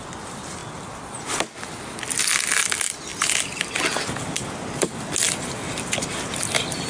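A small axe strikes a log with one sharp knock about one and a half seconds in, then the wood crackles and cracks as the blade is worked into it and the log splits, with a few further sharp cracks.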